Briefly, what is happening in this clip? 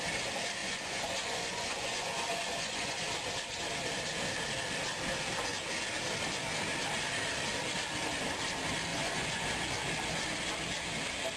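Southern Railway Bulleid light Pacific steam locomotive 34007 running slowly past, with a steady hiss of steam from its open cylinder drain cocks as the train rolls by.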